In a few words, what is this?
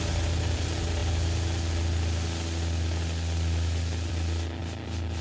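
drone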